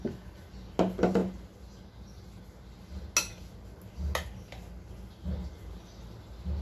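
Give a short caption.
Kitchen utensils clinking and tapping against steel and ceramic bowls as cake batter is spooned into a cake pan.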